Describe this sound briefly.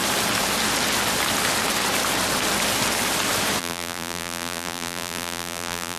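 Steady rain falling, an even hiss with scattered faint crackles from a wood fire.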